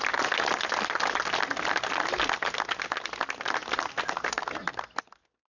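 Crowd of wedding guests applauding: many people clapping at once. The applause cuts off suddenly about four and a half seconds in, leaving a brief silence.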